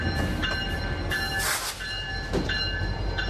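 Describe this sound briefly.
Two GE P42DC diesel locomotives running light at low speed, their 16-cylinder engines giving a deep steady rumble while the locomotive bell rings in an even, repeating rhythm.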